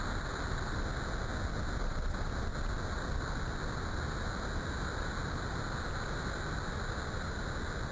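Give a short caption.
Large storm swell breaking heavily into whitewater, a loud steady roar of surf.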